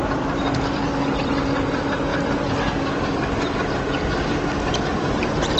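Diesel locomotive engine running steadily: a low rumble with one steady hum over it.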